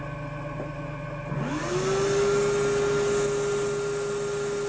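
Mini wood lathe motor spinning up about one and a half seconds in, its whine rising in pitch and settling to a steady tone. A strip of 80-grit sandpaper hisses against the spinning cork grip as the lathe runs.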